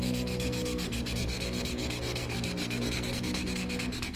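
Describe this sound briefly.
Imagine Ink mess-free marker rubbed back and forth on the coloring page in fast, even strokes. Under it is a faint, wavering engine drone from the gardeners' power equipment outside.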